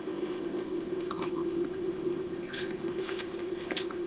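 A person drinking from a water bottle: a few faint sips and swallows, with soft clicks, over a steady low hum.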